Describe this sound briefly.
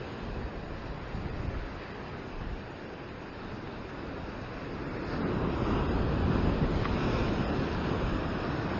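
Ocean surf breaking against rocks and white water washing over them, with wind buffeting the microphone.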